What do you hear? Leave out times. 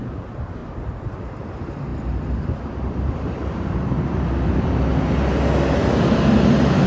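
Double-decker city bus pulling in to the stop.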